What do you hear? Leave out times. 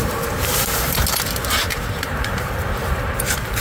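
Rustling and knocking of a bicycle being handled, with footsteps in grass close by, over a steady low rumble.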